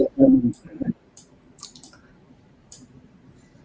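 A voice trails off in the first second, then about five faint, scattered computer clicks over the next two seconds.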